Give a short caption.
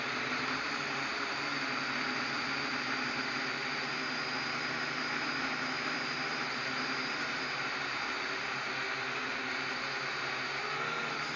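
Small drone's electric motors and propellers whirring steadily, heard from its own onboard camera.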